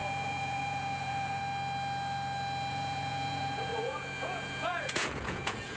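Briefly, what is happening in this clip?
M109A6 Paladin self-propelled howitzer heard from inside the turret.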